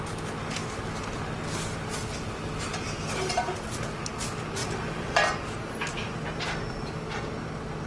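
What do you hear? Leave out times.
Kitchen clatter: scattered clicks and clinks of metal tongs and utensils against stainless-steel food trays, over a steady low hum.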